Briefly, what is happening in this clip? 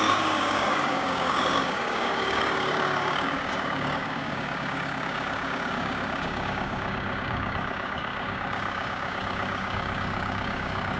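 Kubota M6040SU tractor's diesel engine running.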